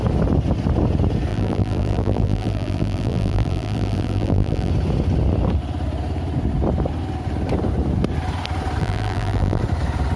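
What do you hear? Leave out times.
A motorcycle engine running as the bike rides along a grassy track.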